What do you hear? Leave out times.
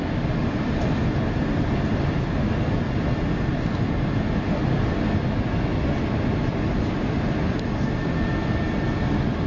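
Steady low rumble of engines and rushing air inside the cabin of an Airbus A350-900 airliner on approach, with a few faint clicks.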